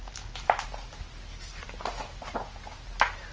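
Paperboard picture-book page being turned and handled: a few faint, scattered paper rustles and light taps.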